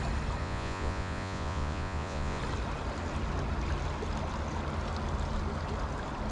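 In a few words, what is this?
river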